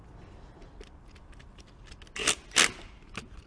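A spanner working on a bell-housing bolt of an MGB engine-to-gearbox joint: faint light clicks of the tool, then two short, louder rattling bursts about two seconds in.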